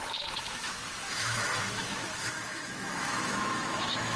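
A vehicle driving, its engine hum and road noise building. There is a brief rattle about half a second in.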